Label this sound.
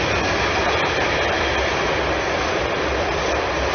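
freight train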